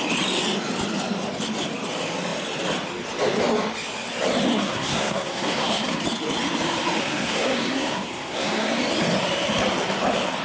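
Radio-controlled monster trucks racing flat out on a concrete floor: motors and big rubber tyres make a loud, rough rushing clatter that fades near the end.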